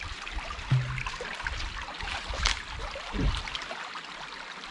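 Stream water running over rocks, a steady rush, with a few low thumps.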